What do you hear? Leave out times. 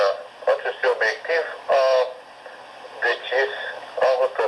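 A man speaking over a telephone line, his voice thin with the low end cut away.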